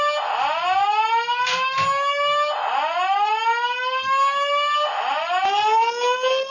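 Two System Sensor SpectrAlert Advance speaker strobes sounding the slow whoop evacuation tone of the Simplex voice evac message: a rising sweep that repeats about every two and a third seconds, three full whoops after the tail of one. It cuts off suddenly near the end as the panel is silenced.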